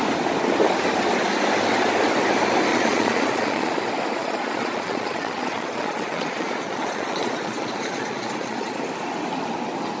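Steady rush of road traffic, with cars and tyres passing on the street close by. It is louder in the first few seconds and then eases off slowly.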